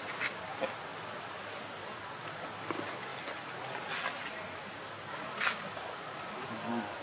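Steady high-pitched insect drone, with a few faint short clicks over it.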